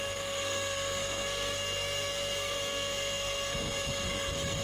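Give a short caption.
Radio-controlled helicopter in flight, heard from a camera mounted on the helicopter itself: a loud, steady whine from the motor, drive gears and rotor, holding an almost constant pitch, with some low rumbling that comes and goes.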